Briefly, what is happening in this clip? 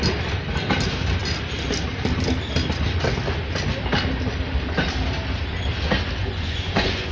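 Passenger train carriages rolling slowly past close by: a steady low rumble of steel wheels on rail, with irregular clicking and clanking as the wheels pass over the track.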